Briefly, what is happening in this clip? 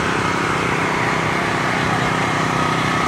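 Steady drone of an engine running at a constant speed, with a faint high whine over it.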